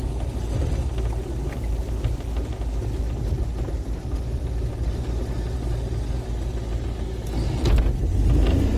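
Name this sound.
outboard motor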